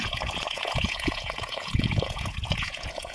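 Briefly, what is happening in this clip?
Cold spring water running steadily out of a plastic pipe and splashing onto rocks and mud, with irregular low bumps mixed in.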